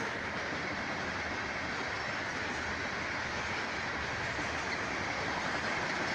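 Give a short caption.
BNSF freight train's tank cars and loaded centerbeam flatcars rolling past at a steady speed, the wheels running over the rails in an even, continuous noise.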